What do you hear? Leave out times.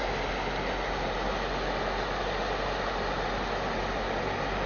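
River water rushing steadily.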